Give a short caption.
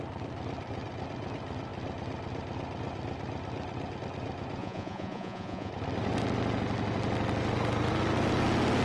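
An engine running steadily.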